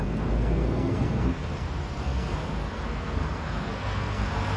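City street traffic: a steady low rumble of vehicles passing on the road.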